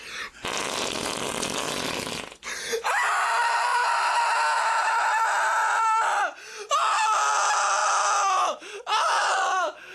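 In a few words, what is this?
fart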